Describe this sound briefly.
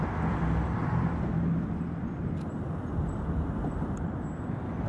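Tatra trams running along the tracks, their electric traction equipment giving a low hum of a few steady notes that shift in pitch, over road traffic passing alongside.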